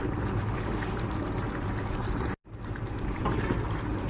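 Cornflour-thickened sauce simmering and bubbling with vegetables in a frying pan. It breaks off for a moment just past halfway, then goes on with a few faint knocks as a wooden spatula begins stirring.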